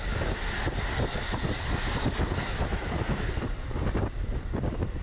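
Electric commuter train running at speed, heard from inside the carriage: a steady low rumble of wheels on rail with dense, irregular rattling and clatter.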